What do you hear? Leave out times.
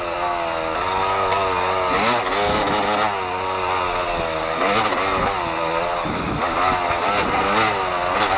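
Yamaha YZ250 two-stroke dirt bike engine revving up and down constantly under hard riding.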